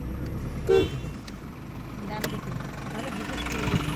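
Engine and road noise inside a moving car, with a vehicle horn sounding a long steady note from about two and a half seconds in.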